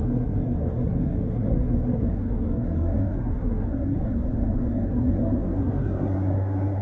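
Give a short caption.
Benelli TRK 502 X motorcycle's parallel-twin engine running steadily at low revs in a high gear, with wind and road noise.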